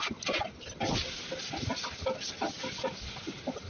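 Kitchen work sounds: irregular clicks, taps and knocks of utensils and containers being handled, a dense cluster in the first second or so, then sparser taps.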